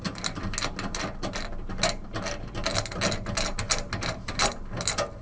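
Torx screwdriver backing a screw out of a PC tower's sheet-metal case: a quick, irregular run of small metallic clicks and scrapes as the driver turns.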